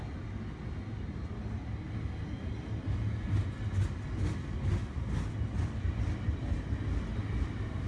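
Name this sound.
freight train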